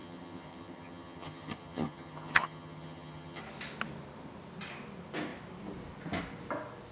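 Footsteps on a hard floor, heard as irregular light knocks and clicks over a steady background hiss, starting about a second in; a sharp click a little under two and a half seconds in is the loudest.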